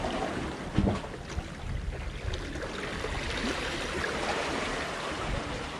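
Sea water washing and lapping against shoreline rocks, a steady rushing wash, with one louder thump about a second in.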